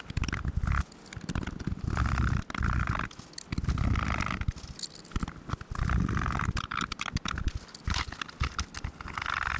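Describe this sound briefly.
Hands assembling an RC nitro buggy: the radio tray and fuel tank being fitted onto the chassis and screws turned with a hex screwdriver, giving scattered sharp clicks and taps between bouts of scraping.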